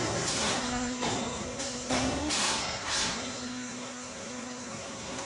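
Concrete block making machine between compaction cycles: a steady hum with a string of metal clanks and rattles in the first half as its parts move, then the hum alone.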